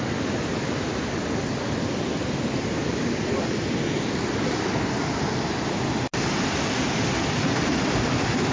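Steady rush of fast river rapids and a waterfall, cut off for an instant about six seconds in.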